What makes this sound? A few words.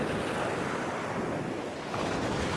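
sea waves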